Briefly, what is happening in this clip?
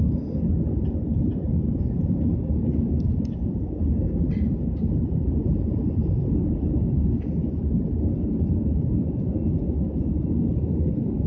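Airbus A320 cabin noise during the climb after takeoff: a loud, steady, low rumble of engines and rushing air.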